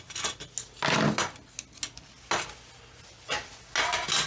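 A plastic spring clamp opened and set down on a wooden workbench while a red plastic tail-light lens is handled: a few sharp knocks and clatters. The loudest comes about a second in, with another cluster around four seconds in.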